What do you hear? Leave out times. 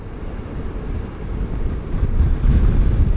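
Wind buffeting the microphone of a helmet-mounted action camera on a moving motorcycle: a low, gusty rumble with road and engine noise underneath.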